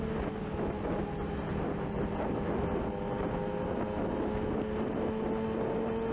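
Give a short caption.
Yamaha R6 sport bike's inline-four engine heard from on board while riding, with wind rushing past.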